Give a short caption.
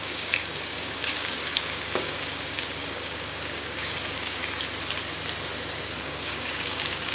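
Idli-batter bondas deep-frying in hot oil in a kadhai on a low flame: a steady crackling sizzle. It swells briefly a few times as fresh dollops of batter are dropped in by hand.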